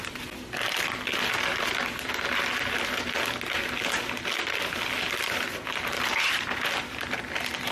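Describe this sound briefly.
Plastic zip-top bag crinkling and rustling as handfuls of washed lettuce are packed into it, with irregular crackles throughout.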